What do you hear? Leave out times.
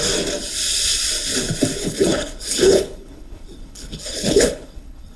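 Soft rustling and scraping handling noise.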